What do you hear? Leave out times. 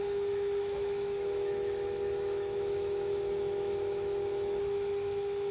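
Steady high hum of TIG welding, laying a cap pass on steel pipe that turns on a rollout positioner.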